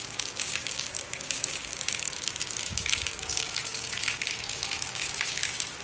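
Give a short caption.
Steady rain falling on a flat concrete rooftop and its puddles: a dense hiss made of countless small drop taps.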